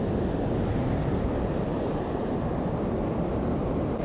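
Steady rush of river water pouring over a weir and through shallow riffles, an even noise with no breaks.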